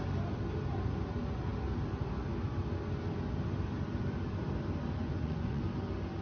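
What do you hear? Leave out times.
Steady machine noise with a low hum, broken by a few faint clicks.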